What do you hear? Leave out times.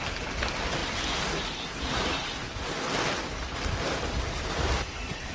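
Black plastic pond liner rustling and crinkling as it is pulled and tucked into a wooden float-bed frame, an uneven hiss that swells and fades.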